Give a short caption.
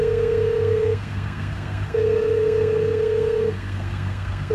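Zalo call ringback tone: four long, steady single-pitch beeps, evenly spaced, while the outgoing call rings unanswered.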